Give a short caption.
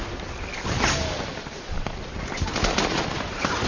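Battle soundtrack of scattered gunfire.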